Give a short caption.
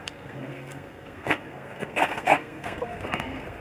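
Cardboard shipping box being torn open by hand: irregular sharp tearing and crackling sounds.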